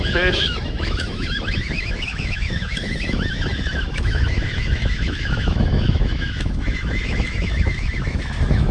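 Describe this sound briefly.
Wind rumbling steadily on the microphone while a baitcasting reel is cranked in.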